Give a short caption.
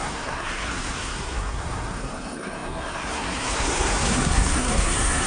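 Six Propdrive 28-30S 900KV brushless motors spinning 10x5 Graupner E-Props on a DJI F550 hexacopter in flight, heard from the onboard camera.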